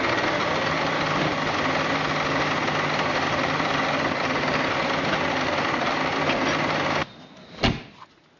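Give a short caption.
Solis 50 compact tractor's diesel engine running as its front loader carries a bulk bag of feed.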